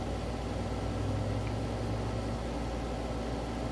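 Steady low hum with a hiss over it: room background noise, with no distinct event. The hum is a little stronger in the first couple of seconds.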